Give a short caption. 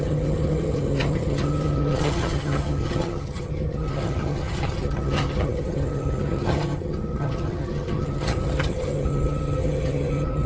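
Skid steer engine running under load as its mulcher attachment grinds up a pine tree, with sharp cracks of wood being shredded.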